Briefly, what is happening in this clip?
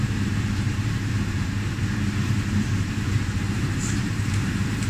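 Steady low hum of kitchen machinery.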